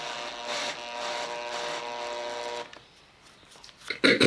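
Cordless drill-driver motor whining steadily as it drives a screw with a washer through a steel plate into pallet wood, in a few short runs with brief dips; it stops about three seconds in. A loud voice starts near the end.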